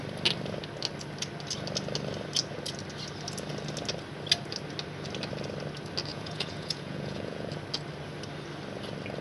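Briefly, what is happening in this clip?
Soft, steady purring from a Sphynx mother cat nursing her two-week-old kittens, pulsing with each breath, over faint small clicks.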